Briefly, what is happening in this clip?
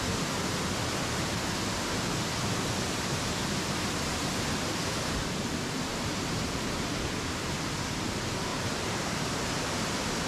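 A tall waterfall heard up close, its curtain of water pouring onto rocks in a steady, loud, unbroken rush.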